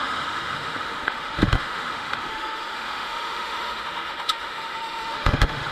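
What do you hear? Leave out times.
Go-kart engine running heard from on board, its pitch rising and falling as the kart accelerates out of corners and backs off into them. A handful of short sharp knocks cut through it.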